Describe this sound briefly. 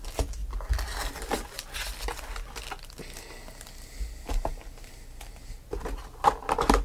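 Foil trading-card packs of 2017 Donruss Optic baseball being handled and torn open by hand: crinkling wrappers.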